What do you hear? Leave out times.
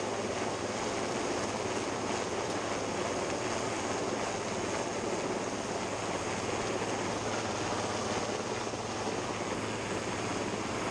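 Rescue helicopter hovering low over a boat's deck: steady, loud rotor and engine noise mixed with the rush of rotor downwash.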